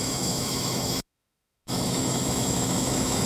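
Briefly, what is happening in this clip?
Handheld laser welder running a bead on carbon steel sheet without filler wire.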